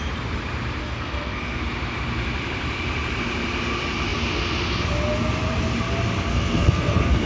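CPTM Series 7000 electric commuter train running past on the track, a steady rumble of wheels on rail that grows louder as it comes close near the end. A faint rising tone joins the rumble about four and a half seconds in.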